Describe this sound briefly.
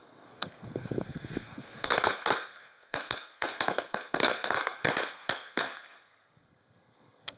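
Strings of Cutting Edge ladyfinger firecrackers going off, each a rapid, uneven run of small sharp bangs.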